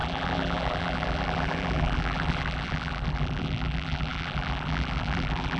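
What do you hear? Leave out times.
Steady outdoor roar with wind buffeting the microphone.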